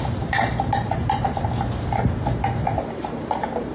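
A spoon knocking and clinking against the inside of a glass mason jar while muddling and stirring blueberries and rosemary: irregular light taps, a few a second, each with a short glassy ring.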